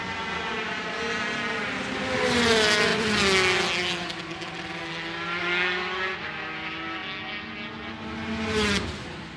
Scratchers Ln, West Kingsdown, Longfield, UK - British Superbikes 2005 ... 125 ...
British Superbikes 2005 ... 125 free practice one ... one point stereo mic to minidisk ...